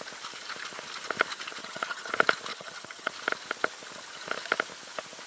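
Mountain bike rolling down a rough, stony trail: irregular clicks and knocks as the tyres strike loose rocks and the bike rattles over them, the loudest about two and a half seconds in.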